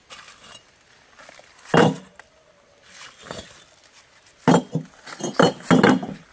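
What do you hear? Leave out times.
Irregular knocks and clinks of hard objects being handled and set down, some single and some in short clattering clusters.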